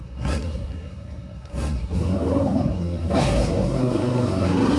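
Harley-Davidson V-twin touring motorcycle with an aftermarket exhaust, its engine rumbling in loud about two seconds in. It is revved once, then runs steadily.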